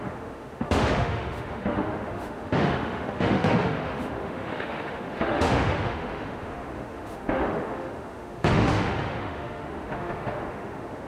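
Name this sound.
fireworks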